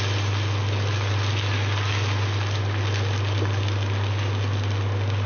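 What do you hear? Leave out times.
Green gram (moong dal) dosa batter hissing and sizzling as it hits a hot dosa tawa.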